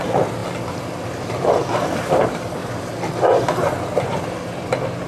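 Chicken and yogurt sizzling in a steel pot while a slotted metal spatula stirs it, scraping and knocking against the pot every second or so, as the yogurt's water is cooked off.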